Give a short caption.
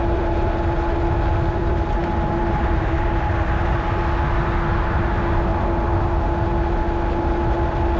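Wind rushing over a GoPro microphone and tyre noise from a moving bicycle, a dense low rumble, with a steady hum held at one pitch.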